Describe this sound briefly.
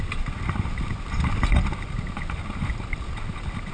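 Mountain bike rolling down a dirt singletrack: steady tyre rumble and bike rattle, broken by sharp knocks over bumps.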